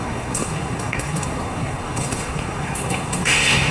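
A malpua frying in hot oil in an aluminium kadai: a faint steady sizzle, with a couple of light clicks of metal tongs against the pan. About three and a half seconds in comes a brief, louder burst of sizzle and clatter as the malpua is handled with the tongs.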